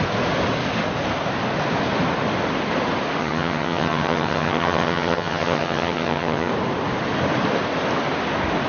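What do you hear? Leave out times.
Small ocean waves breaking and washing up a sandy beach: a steady rush of surf that swells and eases slightly.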